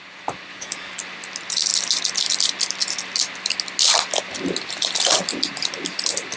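Foil wrapper of a Donruss Optic trading-card pack being torn open and crinkled by a gloved hand: rapid, irregular crackling that starts about one and a half seconds in, with a couple of louder tears near the middle.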